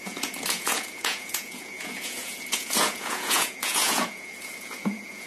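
Black plastic packing wrap crinkling and tearing as it is pulled by hand off an airgun's 360 cc air tank, in irregular rustles with a few sharper tears, the loudest about three seconds in.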